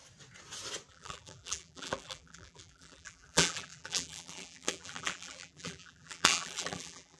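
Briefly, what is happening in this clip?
Handheld corner punch cutting the corners of kraft cardboard cards.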